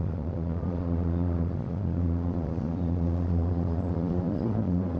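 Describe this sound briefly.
A single outboard motor on a center-console fishing boat runs under power through rough inlet chop. Its pitch rises and falls as the hull rides over the waves.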